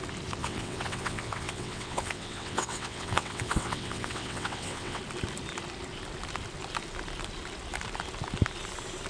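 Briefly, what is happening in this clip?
Steady crackling hiss of a clay pot of chicken and jackfruit boiling over a fire, with scattered sharper clicks and knocks.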